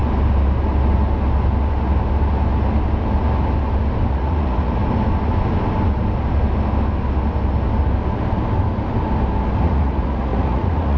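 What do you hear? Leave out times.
Steady cockpit noise of a Sukhoi Superjet 100 airliner on approach: a loud, even low rumble of airflow and engines, with a steady high hum over it.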